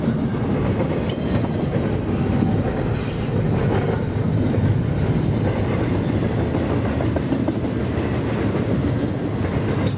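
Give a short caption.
Double-stack container well cars of a freight train rolling past at speed: a steady heavy rumble and clatter of steel wheels on the rails, with short high-pitched wheel squeals now and then.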